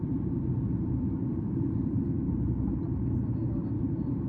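Steady jet engine and airflow noise heard inside the cabin of a Boeing 737-800 airliner in flight: a loud, even rumble with a faint steady hum above it.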